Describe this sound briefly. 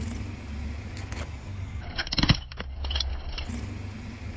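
Car tyre slowly rolling onto small objects and crushing them, over the low rumble of the car's engine.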